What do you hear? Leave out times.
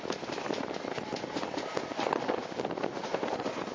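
Passenger train running at speed, heard from on board: a steady rush of wheels on rail with a fine, rapid rattle of clicks throughout.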